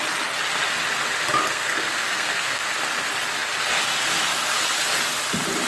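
Chicken cubes and chopped garlic sizzling in hot oil in a frying pan, a steady frying hiss, with a couple of faint clicks.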